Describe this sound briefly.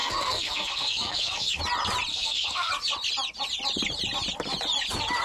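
A flock of young chickens peeping without a break: many short, high, falling cheeps overlapping, with lower clucking calls now and then.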